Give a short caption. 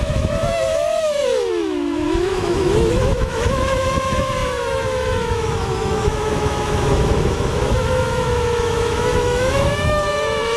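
FPV quadcopter's electric motors whining, heard from the camera on the quad itself. The pitch rises and falls with the throttle and holds fairly steady through the later part.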